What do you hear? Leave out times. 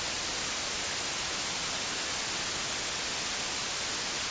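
Loud, steady static hiss like white noise, even throughout, with no other sound standing out.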